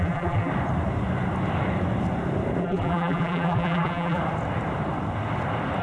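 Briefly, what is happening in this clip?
Boeing 737-800 airliner landing, its CFM56 jet engines running through touchdown and the rollout along the runway.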